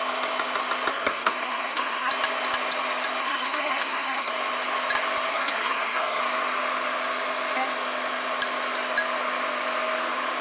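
Klaz electric stand mixer running steadily, its beater whipping cake batter in a stainless steel bowl, with a constant motor hum. Many short sharp taps and clicks come and go over it.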